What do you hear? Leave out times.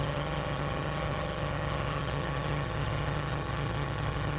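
Huskee 22-ton gas log splitter's small engine running steadily, its note shifting briefly a few times as the hydraulic ram is worked to split wood.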